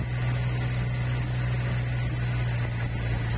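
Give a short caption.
Tour boat's engine running steadily, heard from on board.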